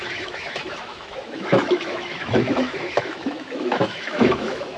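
Seawater lapping and splashing against a small boat's hull, with a few short knocks and splashes.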